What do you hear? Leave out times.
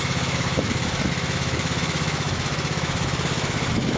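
Riding lawn mower engine running steadily while the mower drives across the lawn.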